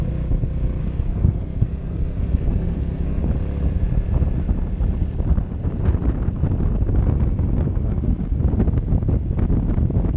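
Honda Innova's 125 cc single-cylinder four-stroke engine running steadily at low speed on a steep climb, with heavy wind buffeting on the microphone.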